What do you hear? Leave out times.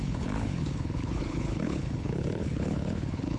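Off-road motorcycle engine running hard as the bike is ridden, its revs rising and falling continually.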